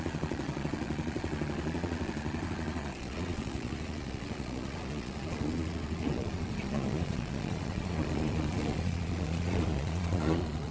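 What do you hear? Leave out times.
Construction machinery engine running steadily with a fast, even chug.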